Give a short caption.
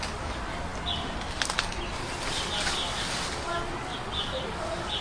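Footsteps on leaf litter and twigs in woodland undergrowth.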